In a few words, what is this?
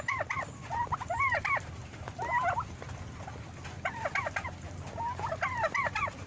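poultry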